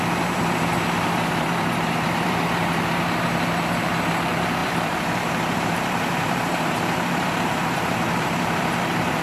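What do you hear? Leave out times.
Fire truck's diesel engine idling steadily, a constant low hum under an even hiss.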